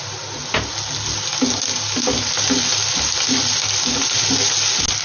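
Chopped onions sizzling in hot oil in a kadhai while a wooden spatula stirs and scrapes through them. One sharp tap about half a second in, then a steady run of stirring strokes, about three a second.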